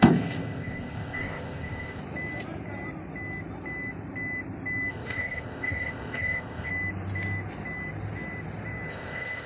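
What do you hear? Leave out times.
Van door latch opening with one sharp clunk.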